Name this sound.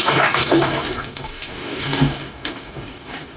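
water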